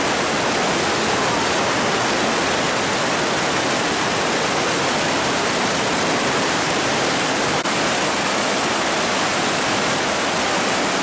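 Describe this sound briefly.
The Partnach river in spate after a rainstorm, a steady loud rush of whitewater churning through the narrow rock gorge.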